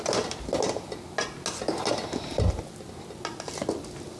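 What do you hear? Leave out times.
Plastic rice paddle stirring cooked fried rice in a rice cooker's coated inner pot.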